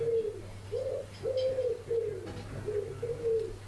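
A pigeon cooing: a run of repeated low coos, about two a second, over a steady low hum.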